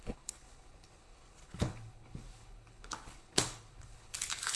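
Trading cards being handled: faint flicks and clicks of card stock as cards are slid and sorted, the loudest about two and three and a half seconds in. Near the end a pack wrapper begins to crinkle.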